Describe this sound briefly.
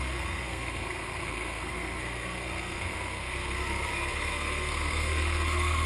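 Racing go-kart's small engine running hard as the kart laps an indoor track. Its pitch slowly rises and falls with the throttle through the corners, over a steady rush of wind and tyre noise.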